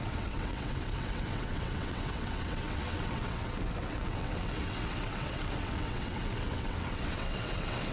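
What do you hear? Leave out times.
Twin-engine propeller jump plane droning steadily inside the cabin at altitude.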